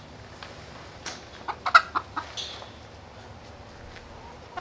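Backyard chickens clucking in a short run of calls, loudest about two seconds in, with a few light knocks.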